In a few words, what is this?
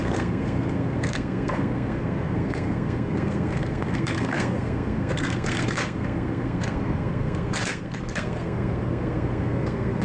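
latches board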